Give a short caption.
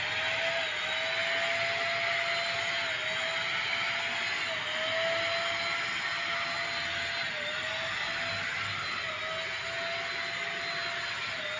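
Multipro ESP-800JY electric spray gun's 350-watt motor running with a steady high whine over rushing air.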